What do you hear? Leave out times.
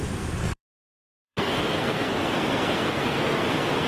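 Water pouring over a river dam, a steady rush.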